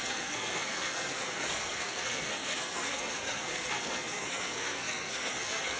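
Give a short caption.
A hailstorm: heavy rain mixed with hailstones pelting pavement and roofs, a dense, steady hiss of impacts.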